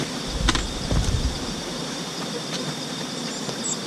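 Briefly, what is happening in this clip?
Steady, high-pitched chirring of insects in late-summer vegetation.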